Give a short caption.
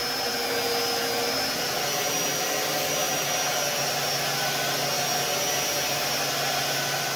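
Belt grinder running steadily, its motor humming under the hiss of saw-blade steel being ground against the abrasive belt.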